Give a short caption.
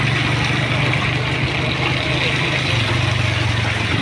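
Motorcycle engine running steadily while riding through floodwater, under a continuous rush of water and air.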